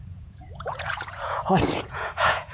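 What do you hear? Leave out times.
Water splashing and trickling around a cast net being worked in shallow water, with a man's short gasps and grunts of effort.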